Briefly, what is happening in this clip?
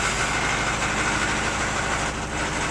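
A steady low hum of an idling engine.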